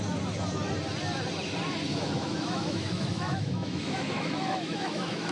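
Dense crowd babble: many voices talking and calling out over each other at once, with a steady low rumble underneath.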